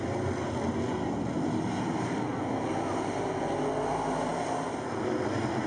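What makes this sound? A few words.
race car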